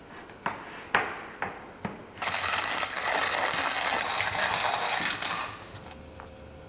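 Hand-cranked coffee grinder grinding beans, a dense crunching rattle lasting about three seconds. Before it come a few separate clicks and knocks as the grinder is handled.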